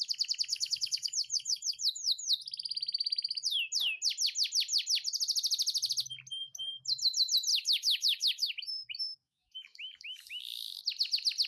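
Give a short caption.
Domestic canary singing. It starts with scattered chirps and short whistles.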